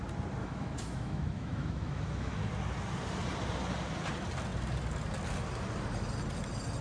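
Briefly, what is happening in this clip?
Road work-zone noise: truck engines running and interstate traffic going by, with a few sharp knocks.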